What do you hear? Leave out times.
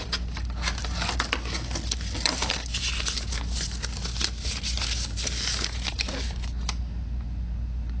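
Paper rustling and crinkling as a folded instruction leaflet is handled and opened out, with quick handling clicks.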